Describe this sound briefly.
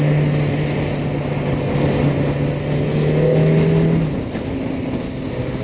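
Motorcycle engine running at cruising speed under a steady rush of riding noise.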